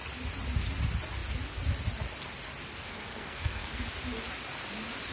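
Steady rain falling on trees and a muddy dirt yard, an even hiss with scattered drop ticks.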